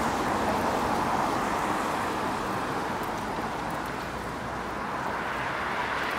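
Steady hiss of a rainy street, easing off slightly partway through.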